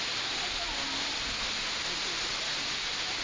五峰旗瀑布, Jiaoxi Township, Yilan County - waterfall
waterfall, Tourists
Binaural recordings
Sony PCM D100+ Soundman OKM II